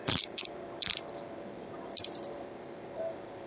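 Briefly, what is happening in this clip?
Smith & Wesson steel handcuffs clicking and clacking as they are handled and closed around the wrists. The metallic clicks come in a few short bursts.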